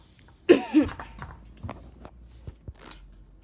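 A person coughing, a loud double burst about half a second in, followed by a few soft knocks and rustles.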